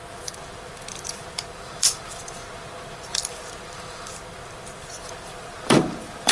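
Small Swiss Army knife being handled: a sharp click about two seconds in, then two louder snaps about half a second apart later on, over a faint steady hum.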